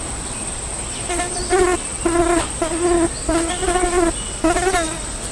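A flying insect buzzing in five or six short bursts of a fraction of a second each, starting a second in. A faint steady high-pitched tone runs underneath.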